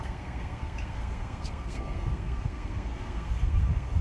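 Wind rumbling on the microphone, with faint distant voices and a few faint clicks.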